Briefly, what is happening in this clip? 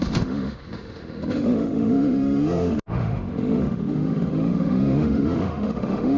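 Dirt bike engine being ridden hard on a trail, revving up and easing off again and again, with the rattle and scrape of the bike over rough ground.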